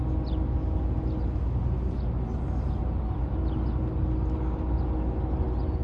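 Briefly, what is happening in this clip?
Outdoor background ambience: a steady low rumble with faint, short bird chirps scattered through it.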